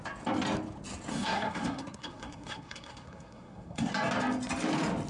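Cast iron grill grate clanking and scraping against the steel firebox as it is set down over the coals and worked into place with a lifter: a series of sharp metal knocks with short ringing, busier in the last couple of seconds.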